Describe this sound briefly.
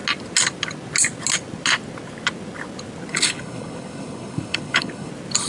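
A pen or marker making short, irregular strokes on paper, heard as faint scratchy ticks, as numbers are written beside a hand-drawn diagram.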